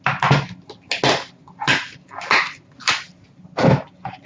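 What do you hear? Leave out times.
Irregular clicks, knocks and rustles of a metal trading-card tin, its packaging and a stack of hockey cards being handled and set down on a glass counter.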